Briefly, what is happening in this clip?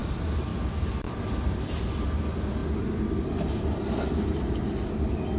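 Steady low rumble with a hiss above it, and a few brief rustles from handling near the microphone.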